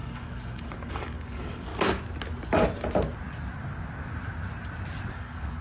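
Clear plastic wrap torn off against the box's serrated cutting edge with one sharp snap about one and a half seconds in, followed shortly by two softer rustles of the film.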